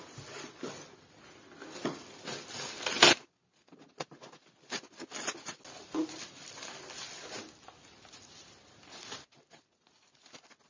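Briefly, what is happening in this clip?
Brown kraft packing paper rustling and crinkling as it is pulled out of a cardboard box.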